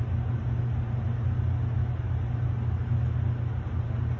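A steady low hum, with one faint short tick near the end.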